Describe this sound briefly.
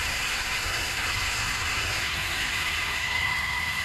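Helicopter hovering, heard from its open cabin door: a steady rotor and engine noise with a deep rumble underneath.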